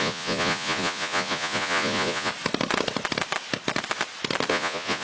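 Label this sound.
firework candle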